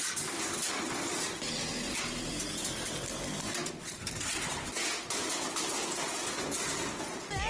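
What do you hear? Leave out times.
Sheet-metal fluorescent light fixture housings clanking and rattling as they are shifted and their wires cut out with tin snips.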